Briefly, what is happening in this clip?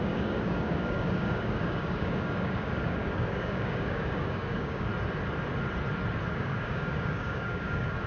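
Boeing 767-300ER's twin jet engines running steadily as the airliner lines up on the runway for takeoff: a low rumble with a thin steady whine above it, neither rising nor falling.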